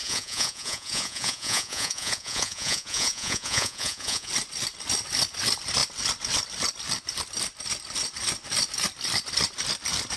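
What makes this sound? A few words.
bottle caps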